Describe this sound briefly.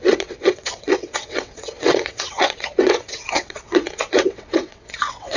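Close-up crunching and chewing of a packed clump of shaved ice.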